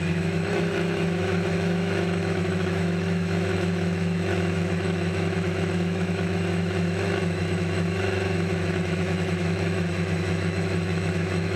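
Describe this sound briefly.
DJI Phantom quadcopter's four motors and propellers, heard from its onboard camera: a loud, steady whirring hum whose pitch dips and comes back up a few times as the drone adjusts its flight.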